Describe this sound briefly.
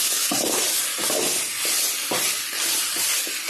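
Chicken pieces in a thick masala paste sizzling in a metal pot with no water added, while a metal ladle stirs and scrapes through them in repeated, irregular strokes.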